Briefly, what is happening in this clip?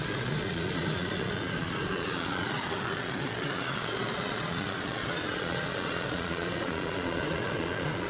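Upright vacuum cleaner running on carpet: a steady motor hum with a constant rush of air, shifting slightly in tone as it is pushed back and forth.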